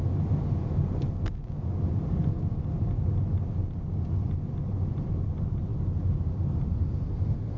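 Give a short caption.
Steady engine and road rumble of a car heard from inside its cabin while driving.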